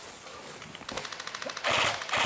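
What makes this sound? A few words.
airsoft gun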